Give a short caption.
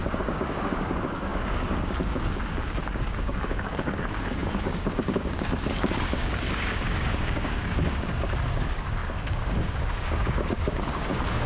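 Wind rushing over the microphone during a bicycle ride.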